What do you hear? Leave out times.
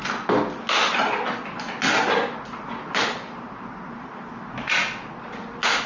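Irregular sharp knocks and clicks as glazing packers are pushed and tapped into place around a double-glazed unit in a UPVC window frame.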